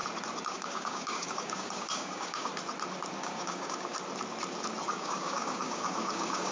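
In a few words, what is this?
ink stirring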